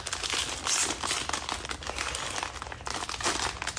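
Foil wrapper of a Panini Prizm football card pack crinkling irregularly as it is handled and torn open by hand, loudest about a second in.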